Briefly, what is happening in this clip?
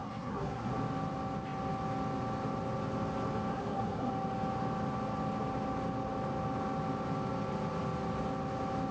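Steady drone of a car ferry's engines and machinery.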